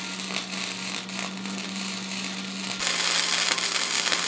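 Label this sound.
welder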